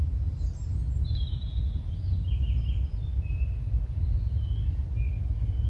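Small songbirds chirping and singing in short high phrases, over a steady low background rumble.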